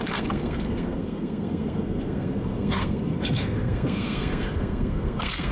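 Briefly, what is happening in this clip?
Cobblestones clicking and scraping in scattered bursts as the fish and hands shift on them, over a steady low rumble.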